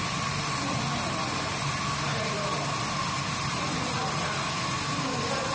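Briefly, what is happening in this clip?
Keg washing machine running with a steady hiss over a low mechanical hum.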